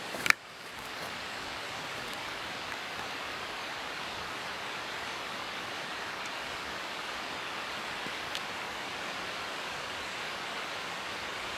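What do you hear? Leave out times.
Steady, even rushing noise in the background.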